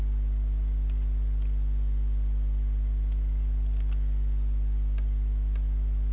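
Steady electrical mains hum picked up by the microphone, a low buzz with a stack of overtones. A few faint clicks are scattered over it.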